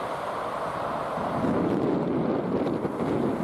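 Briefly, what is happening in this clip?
Jet airliner's engines roaring as it comes in to land low overhead.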